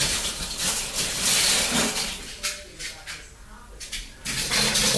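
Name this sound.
toy cars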